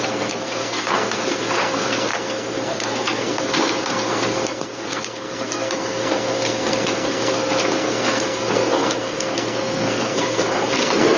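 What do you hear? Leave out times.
Steady hiss of water spraying and splashing on the sea beside a pole-and-line tuna boat, over a steady mechanical hum, with scattered sharp knocks.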